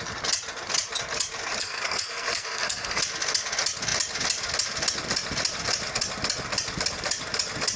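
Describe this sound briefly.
Single-cylinder stationary diesel engine driving a well pump, running at a slow, even chugging idle.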